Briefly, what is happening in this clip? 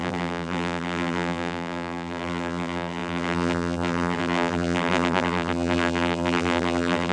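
Heavy diesel engine of the truck hauling the house on its multi-axle trailer, running steadily with a continuous rumbling hum.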